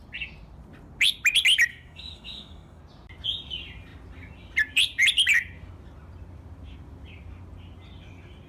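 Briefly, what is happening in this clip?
Red-whiskered bulbul singing loud, short phrases of quick whistled notes.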